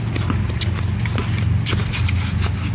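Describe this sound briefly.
A basketball being dribbled on a hard outdoor court.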